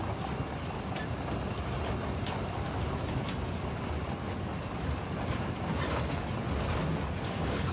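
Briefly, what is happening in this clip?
Wirtgen W100CFi cold planer milling: the machine runs steadily while its drum grinds off the road's asphalt surface and its conveyor throws planings into a tipper truck. The noise is deep and dense.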